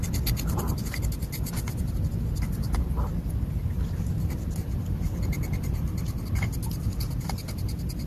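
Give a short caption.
A deshedding comb raking through a short-haired dog's coat in quick, repeated strokes, a soft steady scratching. It is pulling out loose shedding undercoat.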